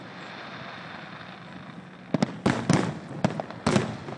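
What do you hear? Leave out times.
Aerial fireworks shells bursting: a dozen or so sharp bangs at irregular intervals, some coming in quick clusters.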